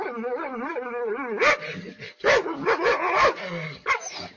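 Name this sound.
dog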